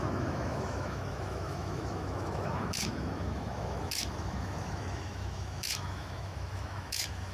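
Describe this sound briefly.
Nikon D800 DSLR shutter firing single shots.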